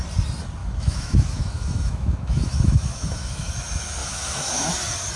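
Small X3 Pioneer quadcopter's motors and propellers whining, growing louder and rising in pitch near the end as it flies in close. Wind buffets the microphone in irregular low thumps.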